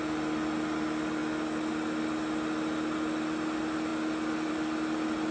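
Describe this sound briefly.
Ninja Professional Plus 1400-watt blender running its Auto-iQ Ice Crush program on a full pitcher of ice.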